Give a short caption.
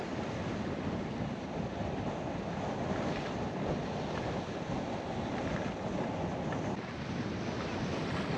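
Wind rushing over the camera microphone while skiing downhill, mixed with the skis sliding over packed, groomed snow: a steady, loud rushing noise.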